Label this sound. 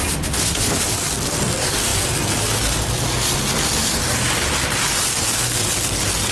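plastic bag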